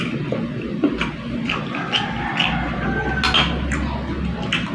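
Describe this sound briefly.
Close-up eating sounds: a run of short clicks and wet smacks as snail meat is picked from its shell with a toothpick and chewed.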